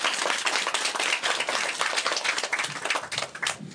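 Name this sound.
applause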